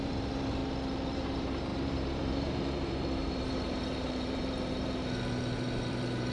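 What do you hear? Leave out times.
Bobcat 319 mini excavator's diesel engine running steadily while the arm and log grapple work. Its low tone shifts a few times as the hydraulics take load.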